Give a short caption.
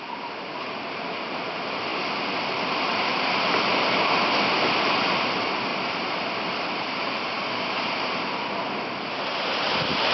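Hurricane wind blowing hard through trees.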